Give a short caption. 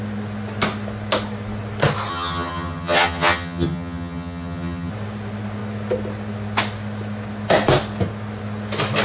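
Nerf blasters firing and foam darts striking furniture and boxes: scattered sharp clicks and snaps, some in quick runs of two or three.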